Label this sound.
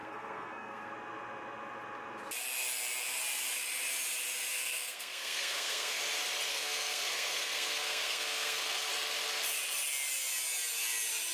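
power tool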